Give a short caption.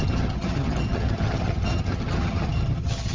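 EMD GP38-2 locomotive's two-stroke V16 diesel running with a steady low rumble as it leads a freight train slowly past.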